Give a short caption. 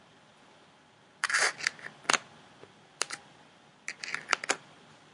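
Irregular sharp clicks and taps of small objects being handled at a desk close to the microphone, about a dozen in all.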